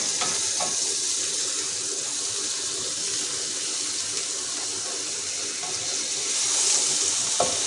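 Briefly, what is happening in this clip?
Filled egg omelette sizzling steadily in a nonstick frying pan while being turned over and rolled.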